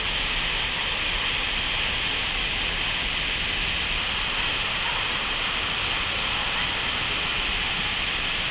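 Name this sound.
waterfall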